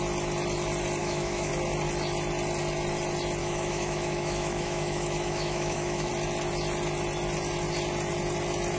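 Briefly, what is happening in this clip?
Aquarium water pump running with a steady hum, over a constant wash of moving water.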